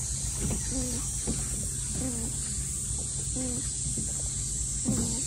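A cat mewing in short, repeated calls, roughly one a second, over a steady low hum.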